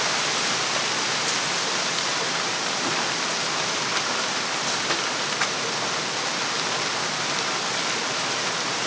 Soundscapes > Nature
Raleigh Forest Rain
Nothing but the sounds of rain hitting the leaves of the tall trees. Recorded from a crawlspace, keeping my recorder safe from the heavy rain outside, facing the forest. No thunder, just rain. Cut to loop, for any sort of application. Recorded on a Tascam DR-100mkii, processed in Pro Tools.
raleigh, soundscape, rain, ambient, nature, ambiance, raining, forest, field-recording, rainstorm